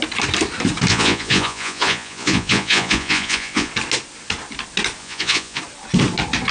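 Dogs' claws clicking and scrabbling on bare wooden floorboards as two dogs play-wrestle, a fast, irregular patter of taps, with a louder thump a little after five and a half seconds in.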